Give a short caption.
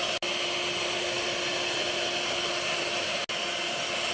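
Electric hand mixer (IKON) running steadily, its twin beaters whisking eggs in a stainless steel bowl.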